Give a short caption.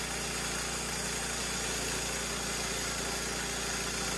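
Harbor Freight portable band sawmill's small gas engine running steadily while its band blade cuts lengthwise through a log.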